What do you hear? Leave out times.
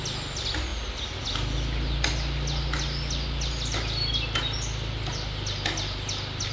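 Small birds chirping in short, scattered calls, several quick high notes at a time, over a steady low background rumble.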